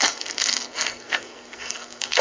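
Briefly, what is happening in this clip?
A knife blade slicing through dense red closed-cell foam, giving crunching, tearing noises.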